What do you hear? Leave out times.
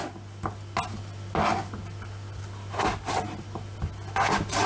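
A chef's knife chopping carrots on a cutting board.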